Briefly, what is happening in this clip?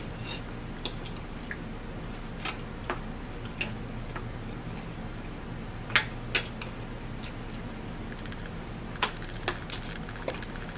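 Scattered clicks and taps of a fork against a plate and dish while eating, with a few soft rustles, over a faint low steady hum.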